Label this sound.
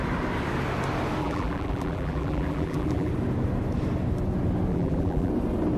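traffic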